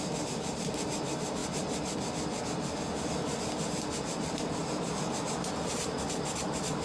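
Coffee beans rattling and scraping inside a shaken stainless steel mesh colander roaster, with the sharp cracks of first crack popping over it, coming thick and fast in the second half. The pops coming this fast are something the roaster puts down to holding the beans down in the heat a little too much.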